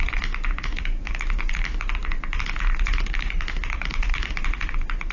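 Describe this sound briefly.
Continuous fast typing on an Akko ACR Pro Alice Plus keyboard fitted with lubed, filmed Gazzew Boba Linear Thock switches, with an aluminium plate and tempest tape mod: a dense, unbroken run of keystroke clacks.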